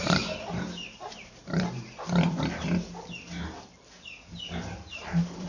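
Several pigs grunting, short grunts one after another, with a brief lull about three and a half seconds in.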